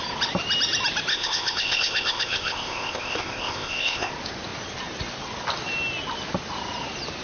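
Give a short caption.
Birds calling.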